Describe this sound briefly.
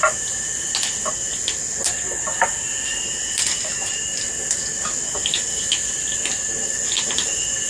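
Steady high chirring of insects, with scattered sharp snaps as fresh long beans are broken into pieces by hand.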